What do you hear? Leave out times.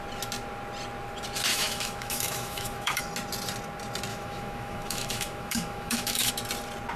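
20-gauge half-round sterling silver wire being coiled by hand around square silver wire: faint scattered scraping rustles and small metallic clicks as the wire is pulled through and around, with a few sharper clicks.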